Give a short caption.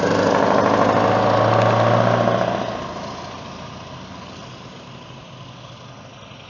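Scania truck and trailer driving past.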